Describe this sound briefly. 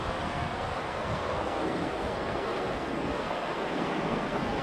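A fast, rocky mountain river rushing over rocks and rapids: a steady, even rush of water.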